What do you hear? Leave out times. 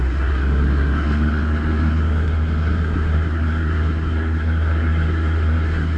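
Bush plane engine and propeller running at high power, heard from inside the cabin.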